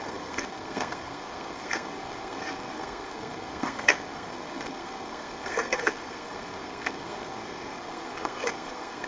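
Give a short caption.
Wire whisk clinking against the side of a stainless steel pan as it stirs melting chocolate chips: scattered, irregular light clinks.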